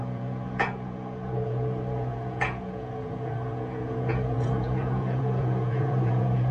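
A steady low mechanical hum that runs throughout and grows a little louder past the middle, with a few sharp clicks and knocks.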